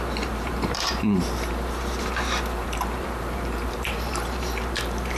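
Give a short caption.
A man chewing a mouthful of soft mung bean stew close to the microphone, with scattered wet mouth clicks and smacks.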